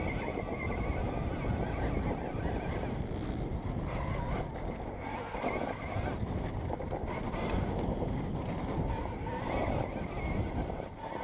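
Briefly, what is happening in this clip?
Riding sound of a KTM Freeride E electric dirt bike on a dirt and grass track, heard from a helmet camera: heavy wind on the microphone with tyre and chassis rumble over rough ground, and a faint high whine of the electric motor.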